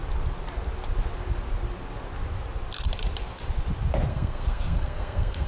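Handling noise from hands working among potted Phalaenopsis orchid stems: rustling and light scattered clicks, with a quick cluster of sharp clicks about three seconds in.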